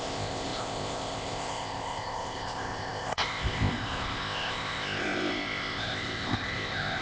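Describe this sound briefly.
Electric pet clippers with a 2 mm blade buzzing steadily as they shear through a Persian cat's dense, felted mats.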